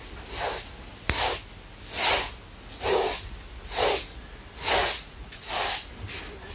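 A broom sweeping a carpet in short, even strokes: a faint swish about once a second, eight or so strokes, with one small click partway through.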